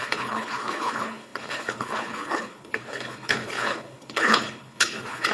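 Steel spoon scraping and stirring a thick onion-tomato masala in an aluminium pressure cooker, working in the salt, with several sharper knocks of the spoon against the pot in the second half.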